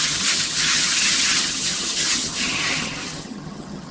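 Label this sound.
artificial tree branches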